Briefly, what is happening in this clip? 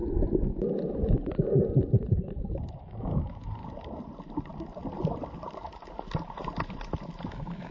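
Muffled underwater sound picked up by a submerged camera: water gurgling and sloshing.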